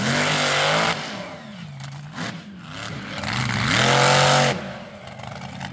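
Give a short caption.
Engines of lifted 4x4 mud trucks and a side-by-side revving hard through a mud pit, climbing and dropping in pitch as the throttle is worked.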